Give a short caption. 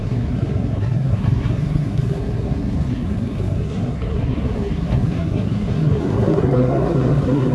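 Steady low engine rumble of a boat, with wind on the microphone.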